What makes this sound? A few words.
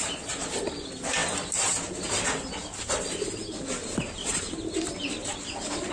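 birds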